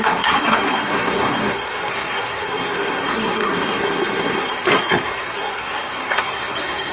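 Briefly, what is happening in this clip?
Tap water running steadily into a stainless steel kitchen sink while plates are scrubbed and rinsed by hand.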